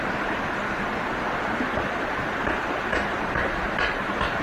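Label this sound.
wood chopping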